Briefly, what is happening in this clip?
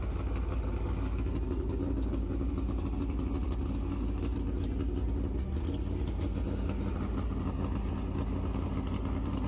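A NASCAR Cup Chevrolet Camaro's pushrod V8 runs loudly and steadily at idle in the pit stall.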